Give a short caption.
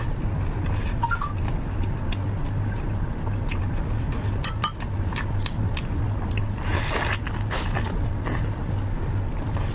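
Close-up eating sounds: wet chewing, mouth clicks and a couple of louder crunchy tearing sounds as saucy seafood is pulled apart and eaten, over a steady low rumble.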